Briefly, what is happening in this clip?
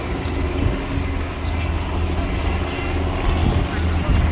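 Steady low mechanical hum with indistinct voices.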